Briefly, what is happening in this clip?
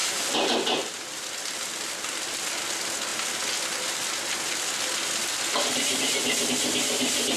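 Egg fried rice sizzling in a wok over a roaring gas wok burner, with a metal ladle stirring and scraping the rice against the pan.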